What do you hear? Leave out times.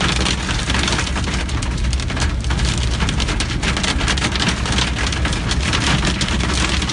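Hail and heavy rain pelting a car's roof and windshield, heard from inside the cabin: a loud, steady, dense clatter of many small hits over a low rumble from the moving car.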